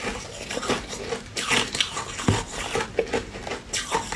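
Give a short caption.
Frozen shaved ice crunching between the teeth as chunks are bitten off a block and chewed, with dense, irregular crackling crunches throughout.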